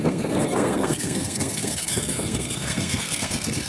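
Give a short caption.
WPL C24 1/16 RC rock crawler's electric motor and gearbox whining under load as it drives over dirt, labouring: the truck is struggling for power.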